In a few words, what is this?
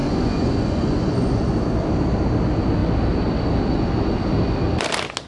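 street traffic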